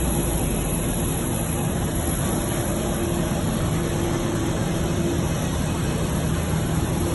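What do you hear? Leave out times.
Steady, loud drone of aircraft and ground machinery on an airport apron beside a parked Boeing 737-800, with a constant low hum and no breaks.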